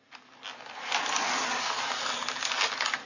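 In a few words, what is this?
egg carton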